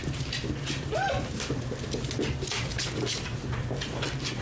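Puppies' claws clicking and pattering on a wooden floor as they scamper and play, with one short rising-and-falling puppy whine about a second in.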